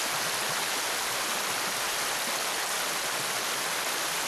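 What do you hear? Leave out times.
A small creek's water running in an even, unbroken rush.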